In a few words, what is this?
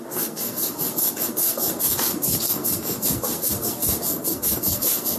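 paintbrush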